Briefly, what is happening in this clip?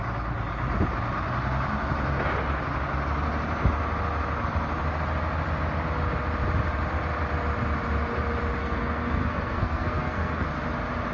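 Caterpillar 966F Series II wheel loader's six-cylinder turbodiesel engine running steadily, its pitch stepping up and down a few times while the bucket is raised and lowered.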